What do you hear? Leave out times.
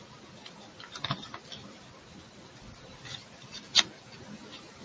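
Origami paper being creased and folded by hand: faint, scattered crinkles and small crackles.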